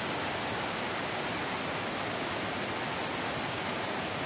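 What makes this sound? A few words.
rain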